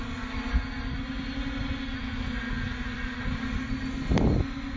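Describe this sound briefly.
Multirotor hexacopter motors and propellers humming steadily at one even pitch while it hovers.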